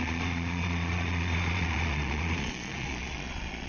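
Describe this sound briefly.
Beiben 6x4 tractor truck's engine running with a steady low note.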